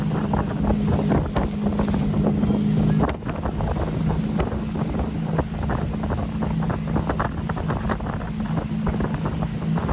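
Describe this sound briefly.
Motorboat engine running steadily under way.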